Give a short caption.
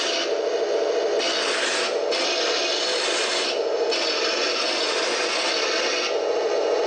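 Radio-controlled model tanks with full-metal tracks and gearboxes driving on a wooden floor: a steady whine of the drive motors and gears with the rasping scrape of the metal tracks on the wood, which eases off briefly several times as the tank stops and turns.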